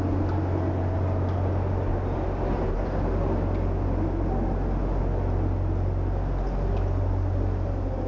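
Narrowboat engine running steadily, a constant low hum, heard inside a brick canal tunnel.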